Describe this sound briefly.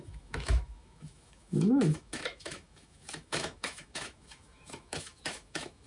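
Tarot deck being shuffled by hand.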